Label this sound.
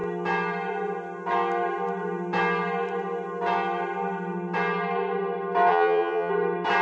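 church bell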